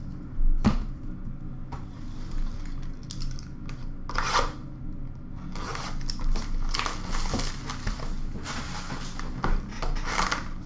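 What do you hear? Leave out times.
Plastic hockey card pack wrappers being torn open and crinkled by hand, in repeated bursts of rustling.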